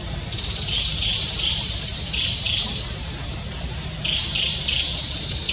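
A high-pitched trill from a forest creature starts about half a second in and runs for nearly three seconds, then comes again near the end, over a steady low background rumble.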